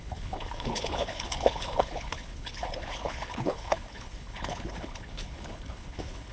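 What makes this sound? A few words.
fish splashing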